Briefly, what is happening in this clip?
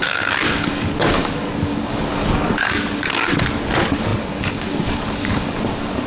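Food-factory production machinery running with a steady low hum, broken by scattered sharp clacks and knocks and a few short hissing bursts.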